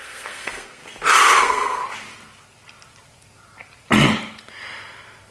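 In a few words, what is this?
breathing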